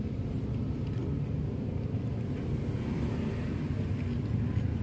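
Steady low rumble of motor vehicle engines running.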